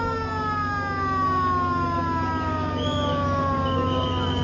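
Fire engine siren, a single held tone that slowly falls in pitch as it winds down, over the steady low running of the truck's engine.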